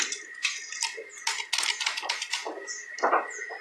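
Scattered light clicks and taps from a plastic container and spoon being handled, with a few faint bird chirps in the second half.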